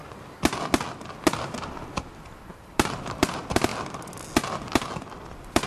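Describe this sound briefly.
Aerial fireworks display in a dense barrage.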